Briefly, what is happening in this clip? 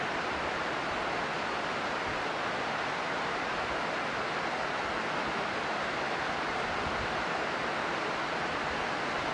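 Steady, even hiss with no other sound: the recording's constant background noise.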